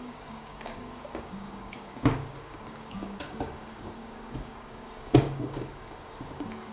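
Plastic lid being fitted onto a glass bowl: two sharp clicks about three seconds apart as it is set on and pressed down over the rim, with lighter taps and rubbing of plastic on glass between.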